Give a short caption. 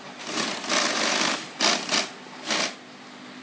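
Industrial single-needle cylinder-bed sewing machine stitching in repeated short bursts, stopping and starting as the work is guided through, with a steady hum between the bursts.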